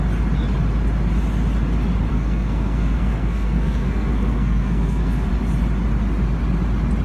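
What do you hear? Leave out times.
Steady cabin noise of an aircraft in cruise flight: a constant low drone of engine and airflow that does not change.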